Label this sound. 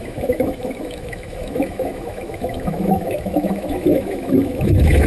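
exhaled bubbles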